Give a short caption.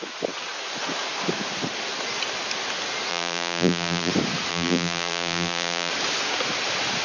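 Steady outdoor background hiss.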